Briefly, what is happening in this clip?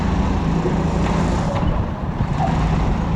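Sodi RT8 kart's engine running steadily at speed, heard from on board the kart among other karts, with a noisy rush over it.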